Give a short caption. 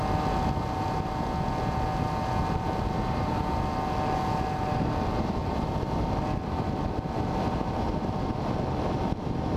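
Wind rushing over the onboard camera of an Airfield Extreme Surfer 2400mm RC glider in flight, with the steady whine of its electric motor and propeller.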